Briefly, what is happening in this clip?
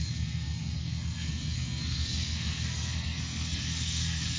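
Fiat G.46 propeller trainers with Alfa Romeo 115 piston engines at take-off power.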